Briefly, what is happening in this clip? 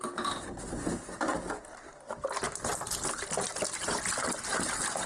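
Milk being poured and splashing into a stainless steel kitchen sink, with knocks and clatters of bottle and glass against the steel.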